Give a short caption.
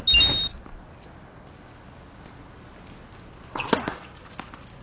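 Tennis on an outdoor hard court.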